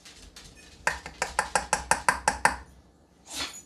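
A plastic measuring scoop tapping rapidly against the rim of a stainless steel saucepan, about a dozen quick ringing taps, knocking off a portion of homemade dog food, followed by a softer brushing sound near the end.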